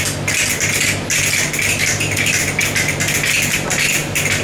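A small hand-held clapper-type percussion instrument played with a rapid, uneven clicking rattle, its parts snapped together again and again.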